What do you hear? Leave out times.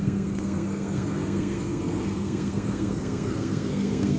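Street traffic with a steady low engine hum at one unchanging pitch.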